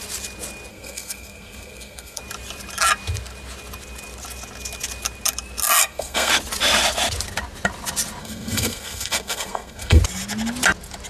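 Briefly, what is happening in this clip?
Metal parts of a Galileo Rockwell hardness tester being dismantled by hand: scattered metal clinks, knocks and scrapes, with a few longer scraping spells, as the handwheel is spun off the threaded elevating screw.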